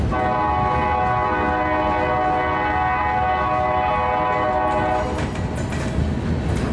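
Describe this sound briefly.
CSX freight train passing.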